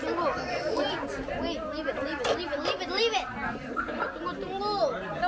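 Several children talking and chattering over one another, with no pause.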